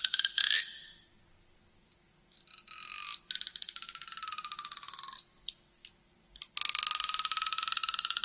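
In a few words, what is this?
comb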